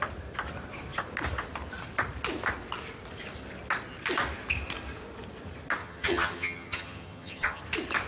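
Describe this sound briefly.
Table tennis rally.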